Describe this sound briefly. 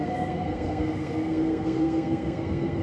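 Inside a London Overground Class 378 electric train as it accelerates: the traction motor whine climbs slowly in pitch while the rumble of wheels on track grows steadily louder, over a steady high whine.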